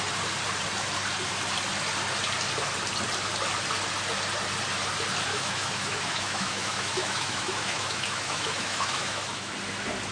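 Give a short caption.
Aerated koi tank: a steady fizzing, pattering hiss of air bubbles rising and breaking at the water surface, with a faint steady low hum beneath.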